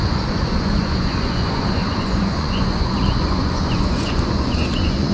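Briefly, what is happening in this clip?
Outdoor ambience on the water: a steady low rumble under a steady high drone.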